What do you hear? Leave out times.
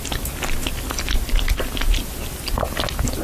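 Close-miked eating: a person biting and chewing cheesy lasagna.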